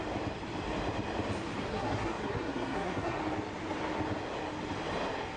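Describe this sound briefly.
A Japanese level-crossing alarm bell dings repeatedly and without pause while JR West 201 series electric commuter trains pass. The trains bring a loud rumble and rhythmic clatter of wheels over rail joints.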